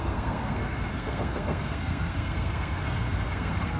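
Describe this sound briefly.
Diesel locomotive approaching slowly.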